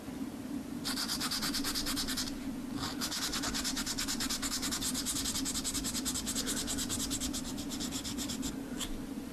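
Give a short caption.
Sandpaper rubbed quickly back and forth across the edge of a small clear plastic crankbait lip: two spells of rapid, fine scratching strokes.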